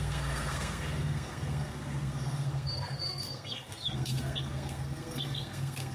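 Ducklings peeping: several short, high peeps, some falling in pitch, from about three seconds in. Under them runs a steady low hum, loudest in the first second and a half.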